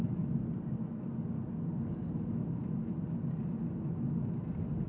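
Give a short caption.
Steady road and tyre noise heard inside the cabin of a 2014 Toyota Prius V cruising at about 32 mph. It is a low, even noise that eases off slightly over the stretch. The hybrid is running on its battery with the petrol engine off.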